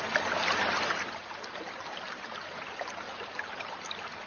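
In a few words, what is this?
stream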